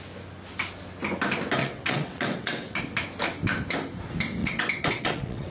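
Small hammer tapping a carving chisel into a wooden figure held in a bench vise: a run of sharp knocks starting about half a second in, roughly three strikes a second.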